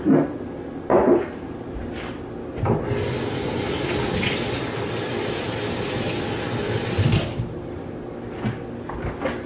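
Water running from a kitchen faucet into the sink for about four and a half seconds, starting about two and a half seconds in. Two short knocks come before it, and a few light taps follow it.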